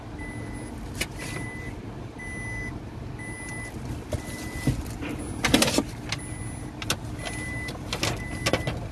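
Inside the cabin of a 2022 Nissan Altima, a warning chime beeps over and over at an even pace over the low, steady hum of its 2.5-litre engine idling. Clicks and rustling come about six seconds in and again near the end.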